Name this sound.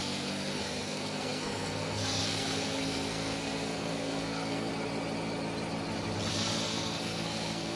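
small motor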